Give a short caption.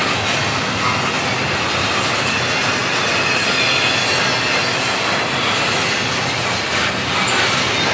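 Double-stack intermodal well cars rolling past, their steel wheels running on the rails with a steady, loud rumble and rattle, and a thin high squeal here and there.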